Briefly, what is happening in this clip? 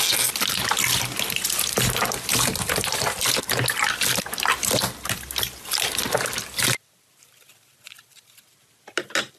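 Hands squeezing and kneading slime.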